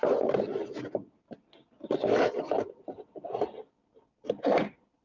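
Four bursts of rubbing and scraping as the phone is pushed past a fabric curtain and the window frame.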